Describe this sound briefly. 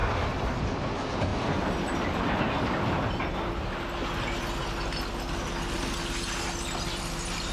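Glass bottles and jars crashing and shattering as a wheelie bin of glass is tipped into the rear hopper of a Terberg refuse lorry.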